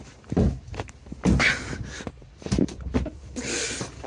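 Handling noise from a hand-held camera being moved about: a few dull thumps spaced about a second apart, with rustling in between.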